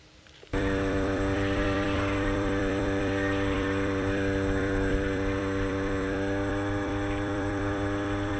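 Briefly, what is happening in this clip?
Electric outrunner motor and propeller of a model Tiger Moth biplane, heard close up from the camera mounted between the cabane struts.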